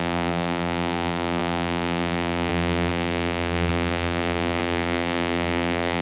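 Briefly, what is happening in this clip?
Steady rush of flowing stream water, growing slightly louder over the stretch.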